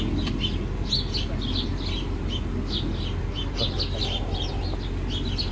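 Small birds chirping, many short high calls a few times a second, over a steady low rumble of outdoor background noise.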